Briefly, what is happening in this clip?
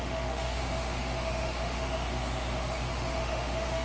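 Denyo DIS-200VP soundproofed diesel-driven portable air compressor running steadily, rated at 72 dB(A): a deep, even hum with a steady mid-pitched whine over it.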